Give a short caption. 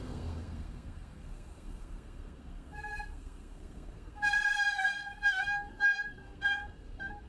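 A horn honking over street traffic.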